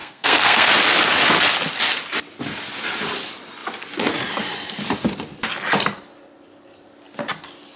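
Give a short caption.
Unboxing: a box cutter slicing packing tape on a cardboard carton, tape tearing, and cardboard flaps and plastic wrapping rustling and crinkling, in a string of short noisy swipes and knocks.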